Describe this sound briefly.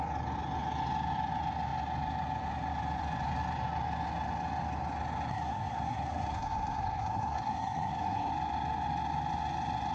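Combine harvester running steadily as it cuts paddy: a continuous engine drone under a steady high whine from the machine.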